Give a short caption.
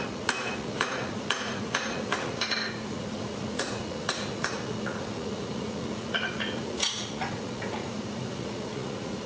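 Hammer striking hot steel held in a vise, each blow with a short metallic ring.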